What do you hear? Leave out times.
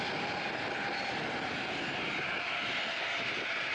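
Boeing 737-800's CFM56-7B turbofan engines running at taxi power, a steady jet whine and rush as the airliner rolls along the taxiway.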